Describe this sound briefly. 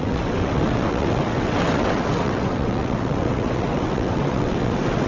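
Ocean surf.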